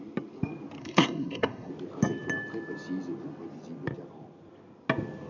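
A run of sharp knocks and glassy clinks that starts abruptly, with a brief thin tone in the middle.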